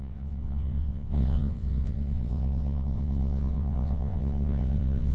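Boat engine running under way with a steady low hum. About a second in it rises briefly in pitch, then holds steady.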